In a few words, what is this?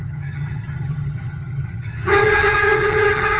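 steam whistle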